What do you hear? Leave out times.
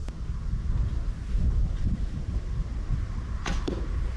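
Hand-made Osage orange longbow, drawing 61 pounds, being shot again and again.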